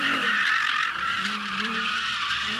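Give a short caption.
Dodge Charger engine revving hard, rising and falling.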